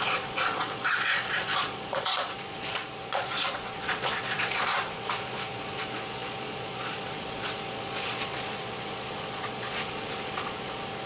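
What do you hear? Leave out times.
Craft knife cutting through foam board: scratchy scraping strokes in short runs, with brief pauses between them.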